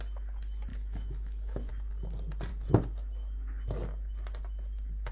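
Insulated hook-up wires and a circuit board being handled and moved about on a wooden workbench: small rustles and clicks, with one sharper knock about three seconds in, over a steady low hum.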